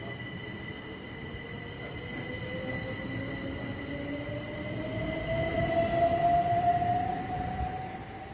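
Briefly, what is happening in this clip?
Electric multiple-unit passenger train pulling out of a station, its traction motors whining in a steadily rising pitch as it picks up speed, over a rumble of wheels on rail and a steady high whine.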